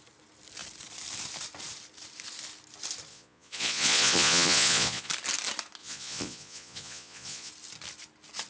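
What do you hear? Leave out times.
Crinkling and rustling of packaging being handled.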